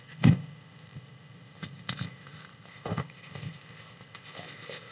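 Trading cards being handled on a table: one sharp tap about half a second in, then scattered soft taps and rustles of cards being shuffled and set down.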